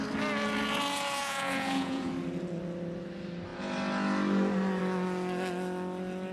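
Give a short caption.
Mercedes-Benz CLK DTM (C209) race car's naturally aspirated 4.0-litre AMG V8 at racing speed, its revs rising and falling repeatedly through upshifts and downshifts over several shots.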